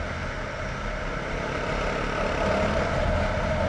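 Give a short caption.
Yamaha TT-R trail bike's single-cylinder four-stroke engine running under way, its revs rising and falling several times as the rider rolls on and off the throttle through the gears. Wind rumbles on the helmet camera's microphone.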